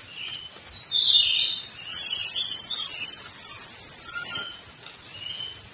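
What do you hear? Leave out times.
Forest insect chorus: a steady high-pitched buzz.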